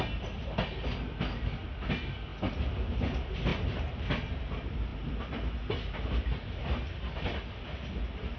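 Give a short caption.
Gujarat Sampark Kranti Express running, heard from an open coach doorway: a continuous deep rumble and rushing air, with frequent irregular clacks of the wheels over rail joints.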